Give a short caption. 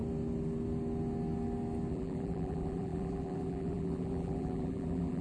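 Jet airliner cabin noise heard beside the wing: the turbofan engine's steady drone, with several steady hums under a constant roar of noise.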